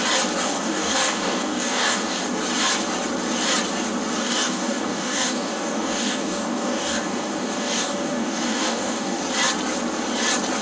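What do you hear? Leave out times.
Case SV280 skid steer's diesel engine running under load as its low-flow hydraulics drive a Lowe 2175 auger drive and a Titan 10-inch tree planer bit, grinding a small stump into wood chips.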